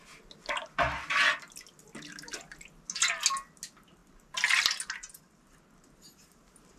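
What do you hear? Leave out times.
Water splashing and sloshing in short, irregular bursts, about a dozen times over the span.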